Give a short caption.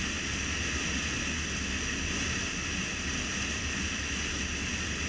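Steady road and wind noise from a moving car: a low rumble with a constant high whine and hiss over it.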